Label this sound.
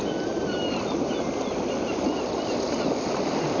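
ambience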